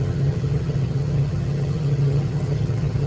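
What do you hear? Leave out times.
Steady low engine hum with a strong low drone.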